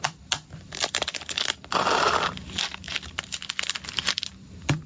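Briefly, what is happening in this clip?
Small clear plastic snack packets crinkling and rustling as they are handled, with dry pellet food scooped with a spoon and clicking and rattling in a plastic tub. The sound is a dense run of sharp crackles and clicks, busier in a few stretches.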